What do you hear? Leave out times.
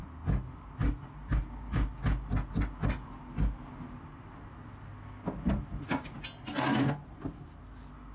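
Meat mallet pounding raw chicken breast flat on a plastic cutting board.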